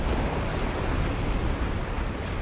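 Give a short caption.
Steady rush of wind buffeting the microphone over surf and waves.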